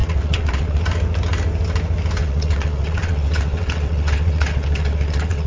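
Pickup truck engine idling steadily, under irregular metallic clicks from the boat trailer's tongue jack being cranked down to lower the coupler onto the hitch ball.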